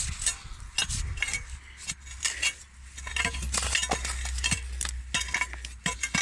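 A long metal digging bar jabbing and prying in stony soil to loosen a large black bryony root, giving about a dozen irregular sharp clinks and knocks.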